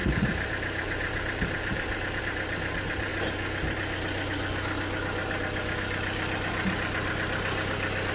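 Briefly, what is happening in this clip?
Band sawmill running steadily with no log in the cut, a continuous machine hum.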